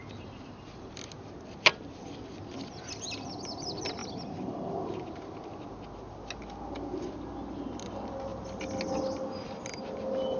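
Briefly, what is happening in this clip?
Scattered light clicks and knocks of hands fitting a car's cold-air intake hose onto the inlet pipe's silicone coupler.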